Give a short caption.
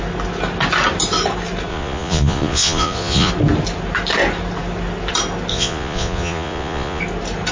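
Eating utensils clinking and tapping on plates, bowls or cups during a meal: scattered light clinks.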